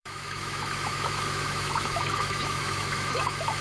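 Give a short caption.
Electric motor-driven circulation pump running, with a steady low hum, sending water through a hose into a plastic tub where it churns and splashes with air bubbles.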